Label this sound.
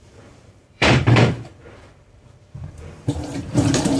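water tap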